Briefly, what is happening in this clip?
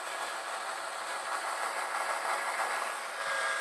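A 7.2-volt cordless drill's electric motor whines steadily as it turns a plastic trolling-motor propeller on a threaded rod, driving the boat.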